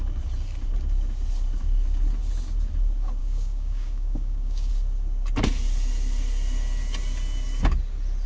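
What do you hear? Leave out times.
Jeep driving off-road.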